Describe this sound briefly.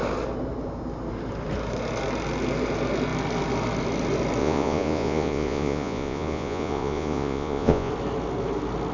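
Electric drive of a six-wheeled LandShark unmanned ground vehicle running steadily as it rolls across asphalt, a low mechanical hum with tyre noise.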